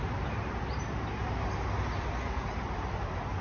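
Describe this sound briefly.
Outdoor ambience: a steady low rumble under faint, scattered bird chirps.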